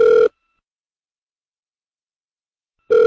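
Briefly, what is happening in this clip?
Telephone ringback tone of an outgoing call waiting to be answered.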